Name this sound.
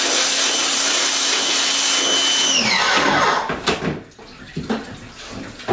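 pressure washer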